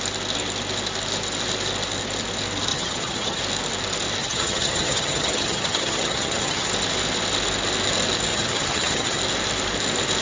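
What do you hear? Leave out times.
Hail shower: a dense, steady clatter of many small hailstones striking hard surfaces.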